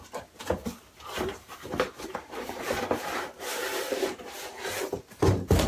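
Cardboard skateboard box being opened and a wooden skateboard deck slid out of it: scraping, rubbing and rustling, with a couple of sharp knocks near the end.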